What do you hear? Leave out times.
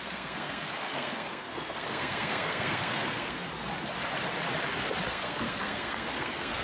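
Water rushing steadily along the hull of an X-Yachts X50 sailing yacht under way in a calm sea.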